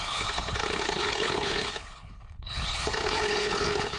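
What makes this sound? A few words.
chainsaw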